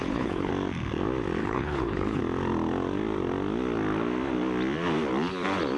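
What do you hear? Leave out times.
Yamaha YZ motocross bike's single-cylinder engine revving hard as it is ridden around a dirt track, its pitch rising and falling constantly with the throttle.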